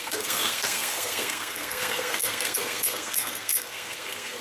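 Metal spatula clinking and scraping against a metal kadai as a thick chicken and potato curry is stirred, with a run of sharp clinks in the middle.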